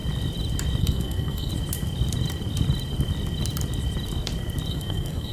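Crickets trilling steadily, with short chirps repeating over the trill, while a campfire crackles with irregular sharp snaps and pops over a low rumble.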